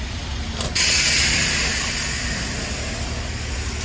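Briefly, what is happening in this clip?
City street traffic with a steady low engine rumble.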